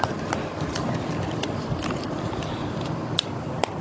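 Scattered small plastic clicks and taps as an old mobile phone's casing and parts are handled, over a steady low background rumble.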